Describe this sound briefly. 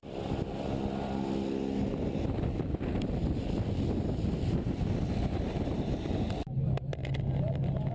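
Single-engine light aircraft's piston engine and propeller running loud and steady, heard from inside the cabin.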